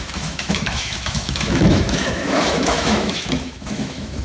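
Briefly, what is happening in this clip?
Dog's claws clicking and scrabbling on a hardwood floor as it noses into a cardboard box, rustling and scraping the cardboard flaps.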